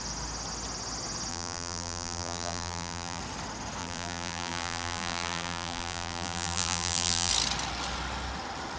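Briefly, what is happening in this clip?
Tama Monorail train running along its elevated track in the distance.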